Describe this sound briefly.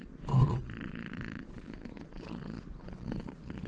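Black-and-white stray cat purring close to the microphone as it is stroked and rubs against the hand.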